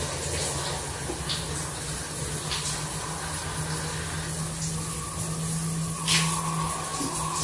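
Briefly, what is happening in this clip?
Shower water running steadily, an even hiss of spray with a few small knocks and rustles as hair is lathered with shampoo.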